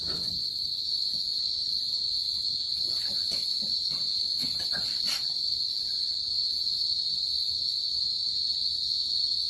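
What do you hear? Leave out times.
Crickets chirring in a steady, unbroken high-pitched chorus, with a few faint soft taps now and then.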